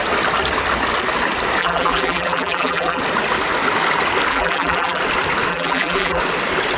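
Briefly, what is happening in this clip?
Shallow river water flowing steadily over the stones, a continuous rushing babble.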